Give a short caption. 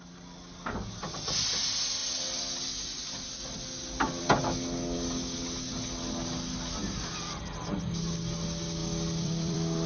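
Steam hissing steadily from the 1899 Porter 0-4-0 steam locomotive, heard in its cab, with a low steady hum beneath it and a couple of knocks.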